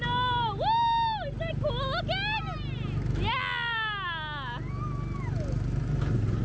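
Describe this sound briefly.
Small gasoline engine of a Tomorrowland Speedway ride car running steadily under the drivers. High-pitched wordless vocal squeals and whoops, some held long and some gliding down, ring out over it throughout.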